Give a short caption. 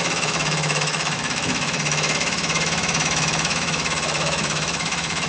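Cyldon 13-2 toy steam engine running with a steady mechanical clatter as it drives a stepper-motor generator.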